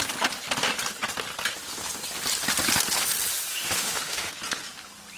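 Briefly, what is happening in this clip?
Downhill mountain bikes riding a rocky, leaf-covered dirt trail: a dense crackle and clatter of tyres over stones, roots and dry leaves, with the bikes rattling.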